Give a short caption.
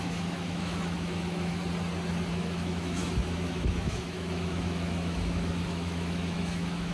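A steady low mechanical hum holding one pitch over a faint hiss.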